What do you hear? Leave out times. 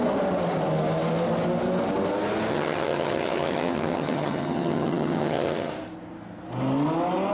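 Several supercar engines, among them a Lamborghini Gallardo's V10, revving hard and accelerating away, with repeated rising and falling sweeps in pitch. A short steady low engine note sits in the later part.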